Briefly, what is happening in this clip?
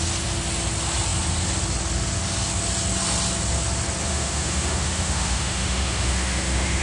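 Steady hiss of a hose-fed spray wand spraying liquid over potted plants, over a low mechanical hum.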